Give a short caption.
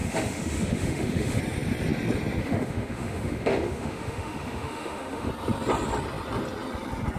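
Heavy diesel earthmoving machinery, dump trucks and an excavator, running with a continuous low rumble. Several sharp knocks and clanks come through it at scattered moments.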